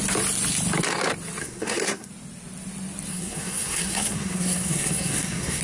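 Dry grass and leaf litter crackling and rustling in three short bursts within the first two seconds, then quieter, over a steady low hum.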